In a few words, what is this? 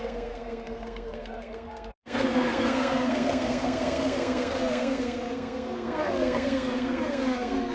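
race car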